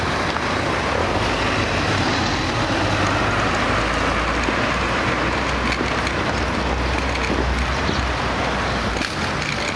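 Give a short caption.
Outdoor city street ambience.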